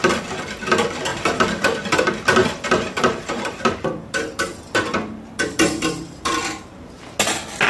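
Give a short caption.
Wire whisk stirring brine in a clear plastic food container: a quick, rapid run of clicks and sloshes, stirring to dissolve the salt and sugar.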